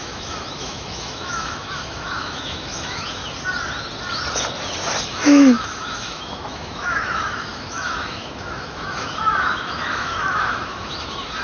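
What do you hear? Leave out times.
Birds calling in a park: a continuous chatter of short chirps.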